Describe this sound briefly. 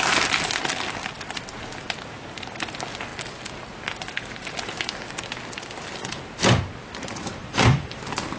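Hands squishing and kneading slime loaded with foam and small foam beads.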